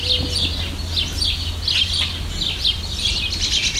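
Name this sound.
birds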